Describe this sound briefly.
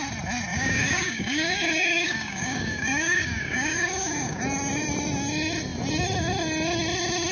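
HPI Savage X 4.6 nitro RC monster truck's small two-stroke nitro engine running hard, its pitch rising and falling again and again as the throttle is opened and closed.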